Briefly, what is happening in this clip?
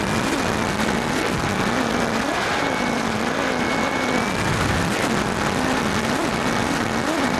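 Firebird Delta Ray RC plane's electric motor and propeller in flight, heard from the keychain camera on board, with heavy wind rush over the airframe.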